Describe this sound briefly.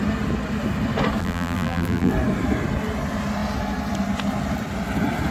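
Diesel engine of a Volvo wheeled excavator running with a steady low hum while it digs and swings soil into a dump truck.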